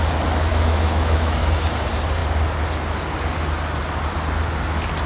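Steady outdoor background noise: a deep, constant low rumble under an even hiss, with no voices.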